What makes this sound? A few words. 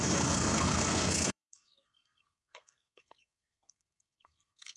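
truck engine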